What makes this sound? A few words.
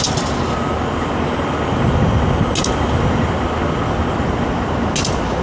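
diesel locomotive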